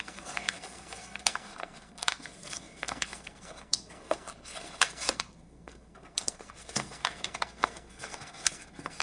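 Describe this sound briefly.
A large sheet of origami paper being creased and pushed into a folded tessellation by hand: irregular crisp crinkles and small clicks of the paper.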